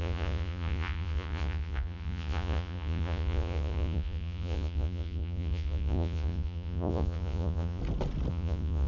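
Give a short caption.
Wind buffeting the microphone in a steady low rumble, with constant rattles and knocks from a mountain bike descending a rough trail.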